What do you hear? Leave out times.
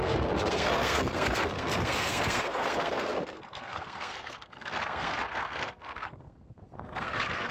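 Wind buffeting the microphone in gusts.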